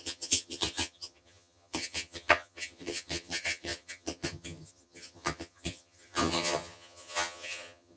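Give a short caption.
Close-up eating sounds: wet chewing and lip-smacking clicks in quick runs while chow mein noodles and momo dumplings are eaten.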